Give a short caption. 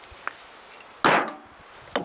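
Old red bricks thrown one after another into a wheelbarrow, each landing with a hard clatter on the growing heap of bricks. There are about fifteen landings, in uneven groups with short pauses between them.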